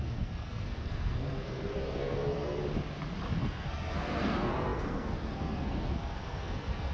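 Street traffic: cars driving past on a multi-lane city street over a steady low rumble, with one car passing close about four seconds in.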